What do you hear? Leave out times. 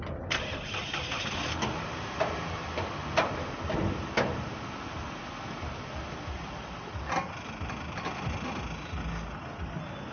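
Car engine running in gear, spinning a jacked-up front wheel.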